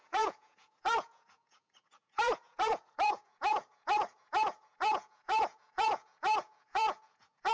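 Coonhound treeing: short, evenly spaced barks about two a second, breaking off for about a second early on and then running steadily again. This is the treeing bark of a hound that has game up a tree.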